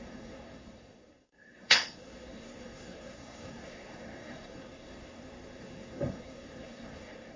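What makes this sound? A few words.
dropper bottle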